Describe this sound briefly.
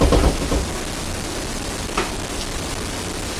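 Steady room hiss while a man sips beer from a glass.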